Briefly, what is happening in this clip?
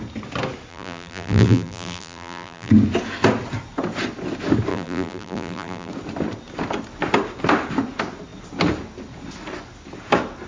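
A cloth wiping and rubbing the plastic inner walls of a refrigerator, with irregular knocks and bumps against the plastic liner.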